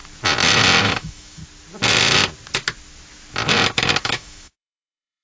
chair sqeaking
squeaking sound created by sitting on chair
chair, furniture, owi, sitting, squeaky